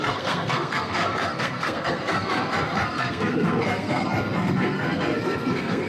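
Stone crusher running with a rapid, rhythmic clatter of about four to five knocks a second, over a steady low rumble; the knocking grows less regular after the middle.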